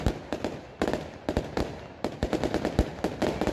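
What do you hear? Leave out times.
Consumer firework battery firing a rapid, unbroken stream of shots and crackling bursts.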